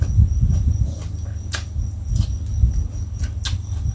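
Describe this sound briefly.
Close-miked eating sounds: chewing of papaya salad and fresh leaves, with scattered sharp clicks of a fork against the plate, over a steady low hum and a continuous high-pitched trill.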